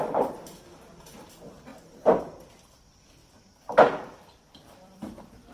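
Three loud knocks about two seconds apart, each with a short ringing tail, then a fainter knock near the end.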